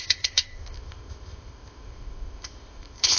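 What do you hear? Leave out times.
PEX clamp tool tightening a clamp onto a PEX fitting.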